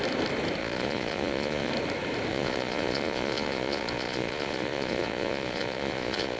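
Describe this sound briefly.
Buell 1125R's V-twin engine running steadily at road speed, heard from a bike-mounted camera together with rushing wind and road noise.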